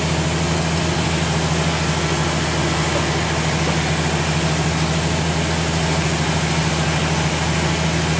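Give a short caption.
Sawmill engine running steadily at a constant speed, a steady low hum with no change in pitch.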